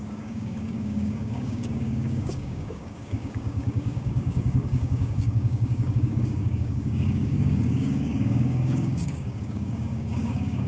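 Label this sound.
car engine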